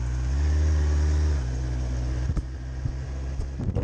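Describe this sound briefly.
Motorcycle engine pulling away and climbing through the gears, with wind rushing over the microphone.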